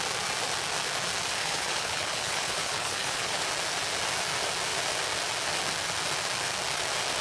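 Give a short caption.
Many ground fireworks and firecrackers going off at once, a dense, continuous crackling barrage without pauses.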